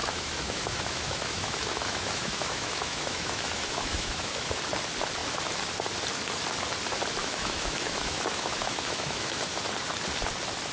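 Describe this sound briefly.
Steady rain: an even hiss with many separate drops ticking throughout.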